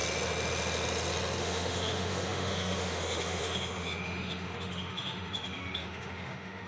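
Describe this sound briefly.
Caterpillar 623E elevating scraper loading: its diesel engine working under load while the paddle elevator churns dirt up into the bowl, with a whine that slides in pitch.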